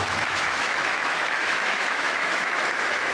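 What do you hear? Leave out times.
Audience and cast applauding: dense, steady clapping throughout.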